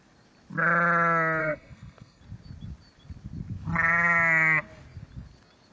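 Sheep bleating: two long bleats, each about a second, the second one about three seconds after the first.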